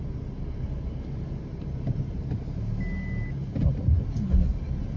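Car driving along a road: steady low rumble of engine and tyres, with one short high beep about three seconds in and a few low thumps a second later.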